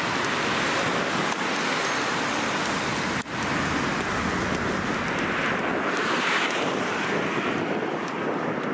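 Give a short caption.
Wind rushing on the microphone over the steady noise of road traffic.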